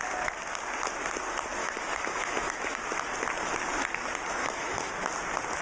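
Audience applauding, with one pair of hands clapping close by at a steady three to four claps a second, louder than the rest of the crowd.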